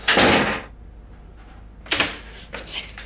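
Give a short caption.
A door opening and shutting.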